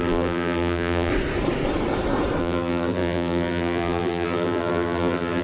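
Handheld blowtorch flame burning steadily, an even rushing noise.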